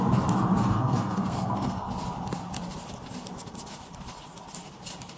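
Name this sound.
knitting needles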